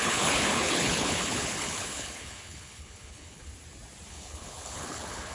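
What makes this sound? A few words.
road traffic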